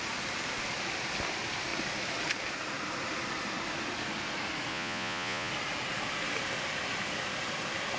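Small waterfall: water rushing over stones in a narrow stream channel, a continuous, even rush.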